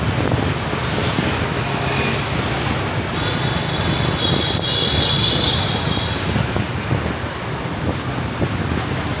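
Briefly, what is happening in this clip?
Road and traffic noise from a car driving through city streets: a steady low rumble.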